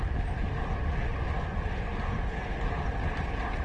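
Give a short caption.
Steady drone of a vehicle on the move, holding an even pitch throughout, over a heavy low rumble of wind on the microphone.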